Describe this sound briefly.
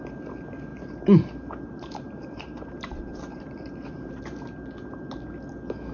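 Close-up chewing and biting of a mouthful from a burrito bowl of lettuce, rice, beans, cheese and chicken: soft wet mouth sounds with many small clicks.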